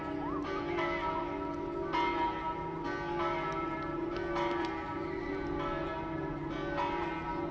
Venise, Italie - bells of san marco place
Piazza San Marco, Venice, Italy, 10 August 2011